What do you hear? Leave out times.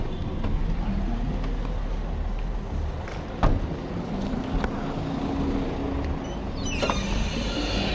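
Car engine idling amid street traffic.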